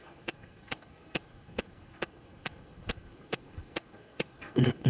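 A steady run of sharp clicks, a little over two a second, that stops near the end, followed by a brief voiced sound from a man, the loudest thing heard.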